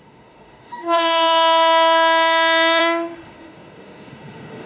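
Indian Railways electric locomotive sounding its horn in one long, steady blast of about two seconds as it approaches with a container freight train. Near the end the rumble of the oncoming train grows louder.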